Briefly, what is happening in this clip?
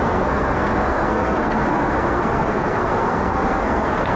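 Steady wind noise on the microphone, an even rumble at the lakeshore.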